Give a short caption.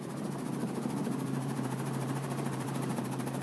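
Light helicopter in flight, heard inside the cabin: the engine and rotor give a steady drone under a constant rush of air.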